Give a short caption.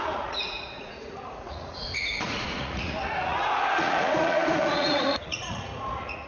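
Volleyball rally in a sports hall: sharp hits of the ball on hands and arms.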